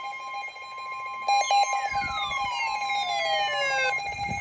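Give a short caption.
Several NOAA weather radios sounding their alerts for a flood warning together.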